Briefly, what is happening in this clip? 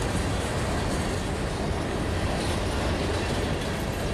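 Freight train of covered hopper cars rolling past at close range, a steady loud noise of steel wheels on the rails.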